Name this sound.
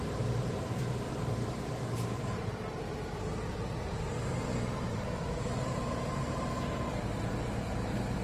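boat engine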